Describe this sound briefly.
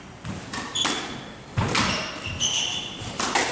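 Squash rally.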